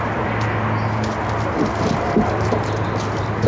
Mountain blvd. Oakland - Daisy and Roy and the chickens - Mountain blvd. Oakland - Daisy and Roy and the chickens
goats Daisy and Roy fighting for their food, chickens also fighting for theirs